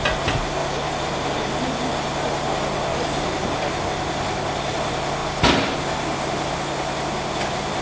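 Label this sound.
steam locomotive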